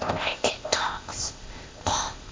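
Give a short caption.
A girl whispering close to the microphone, quiet, breathy speech with sharp hissing 's' sounds.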